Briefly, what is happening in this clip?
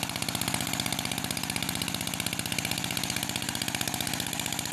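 Two-wheel walking tractor's single-cylinder diesel engine running under load while ploughing, with a loud, rapid chattering exhaust beat.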